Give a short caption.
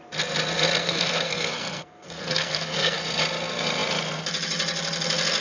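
Wood lathe spinning a cast epoxy-resin-and-cork blank while a gouge cuts it, a steady hissing cut over the machine's hum. The sound breaks off briefly a couple of times.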